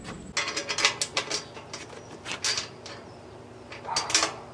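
Thin, flimsy sheet-metal body of a Char-Griller Smokin' Champ smoker clanking and rattling as it is handled and adjusted on its cart: clusters of sharp metallic clicks about half a second in, again around two and a half seconds, and once more near the end.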